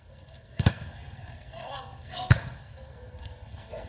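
Volleyball struck by hand twice in a rally: a sharp slap about a second in and a louder one about two and a half seconds in.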